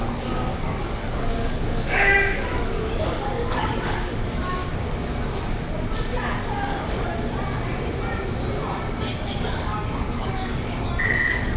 Xinyi Anhe Station, Da’an Dist., Taipei City - In MRT station platform
In MRT station platform